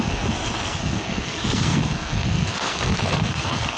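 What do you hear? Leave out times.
Footsteps of hikers walking up a dirt trail, over a steady hiss.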